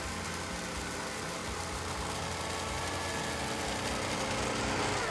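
Engine of a Rostin twin-track mini ATV running steadily as it pushes through deep snow, growing louder as it comes closer and rising in pitch near the end as it revs up.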